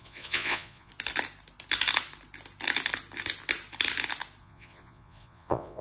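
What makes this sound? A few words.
salt grinder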